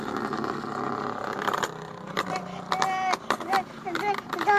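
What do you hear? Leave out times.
Two Beyblade spinning tops whirring and clacking against each other and the sides of a plastic basin, with a rapid run of sharp clicks.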